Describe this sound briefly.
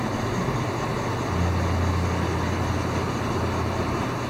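Steady low background hum under an even hiss.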